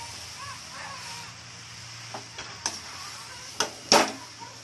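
Metal ladle stirring and scraping mixed vegetables in a metal kadhai, with a few sharp clanks of the ladle against the pan, the loudest about four seconds in.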